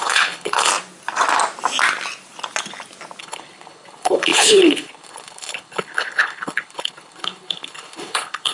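A person making a run of short breathy mouth noises, with one loud burst that falls in pitch about four and a half seconds in, followed by faint scattered clicks and taps.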